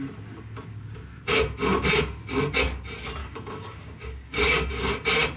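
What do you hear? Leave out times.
Dovetail backsaw cutting tails by hand in a walnut board, in runs of quick back-and-forth strokes broken by a few short pauses.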